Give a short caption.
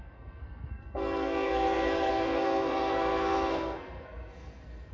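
Diesel freight locomotive's multi-chime air horn sounding four blasts, long, long, short, long: the standard grade-crossing warning.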